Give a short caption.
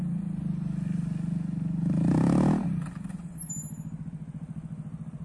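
KTM 390 Duke's single-cylinder engine pulling through a turn.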